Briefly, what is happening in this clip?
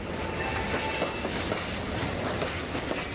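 Freight train of open box wagons rolling past close by: a steady rumble of steel wheels on rail, with clicks over the rail joints and points and brief wheel squeals.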